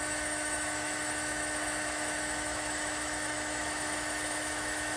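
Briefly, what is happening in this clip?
Small handheld heat gun running steadily with an even whine while it shrinks heat-shrink tubing over a soldered wire splice.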